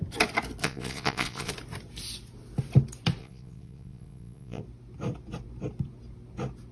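A run of small clicks and taps as a pen and a pad of sticky notes are handled and set down, with one louder knock about two and a half seconds in. Then a fine-tip pen scratches across the sticky-note pad in short separate strokes as a word and a few lines are written.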